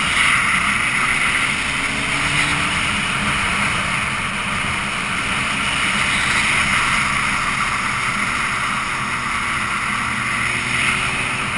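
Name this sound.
vehicle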